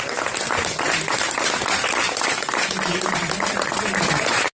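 A crowd of guests applauding, dense clapping that stops abruptly about four seconds in.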